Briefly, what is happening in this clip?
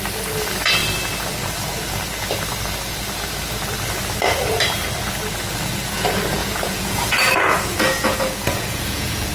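Kachoris deep-frying in oil in a steel kadai, a steady sizzle, with a perforated steel skimmer clinking and scraping against the pan a handful of times as they are turned.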